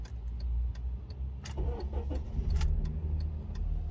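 Honda Civic's 1.8-litre R18 four-cylinder engine starting at the very beginning and then idling steadily, restarted after the car went into limp mode with a flashing check engine light. A regular light ticking runs over the idle.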